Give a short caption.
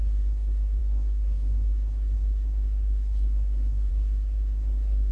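Loud, steady electrical mains hum with a buzzing stack of overtones, unchanging.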